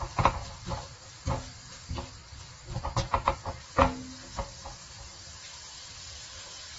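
Wooden spoon tapping and scraping against an enamelled cast-iron pan while stirring chopped leeks in oil: a run of short, quick clicks and knocks that stops about four and a half seconds in, leaving a faint steady hiss.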